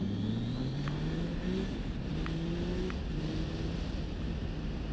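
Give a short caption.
Yamaha XSR900's three-cylinder engine accelerating up through the gears, its pitch climbing in several quick steps with a dip at each upshift.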